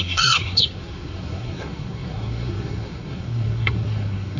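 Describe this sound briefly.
Asian glossy starling calling.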